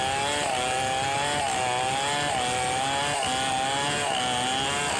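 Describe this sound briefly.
Stihl 070 two-stroke chainsaw ripping a log lengthwise into planks.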